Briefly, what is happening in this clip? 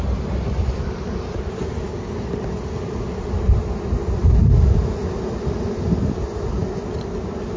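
A honeybee swarm humming steadily as it clusters on and crawls into a wooden hive box, with occasional low rumbles.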